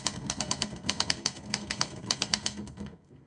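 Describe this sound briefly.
1945 Olympia Progress portable typewriter typed on at speed.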